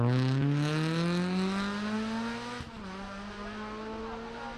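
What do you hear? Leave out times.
Rally car engine revving hard on a special stage, its pitch climbing and dropping sharply several times at gear changes and lifts.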